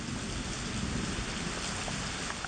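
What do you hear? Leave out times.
Heavy rain pouring steadily on trees and waterlogged ground.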